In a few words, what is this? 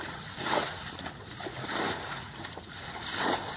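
water splashing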